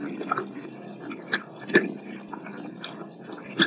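Water running from a house tap, heard as a choppy hiss with sharp clicks, the loudest about two seconds in and near the end. The uploader hears spirit words in it.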